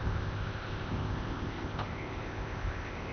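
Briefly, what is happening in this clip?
Road traffic: cars passing on the road over a steady hum.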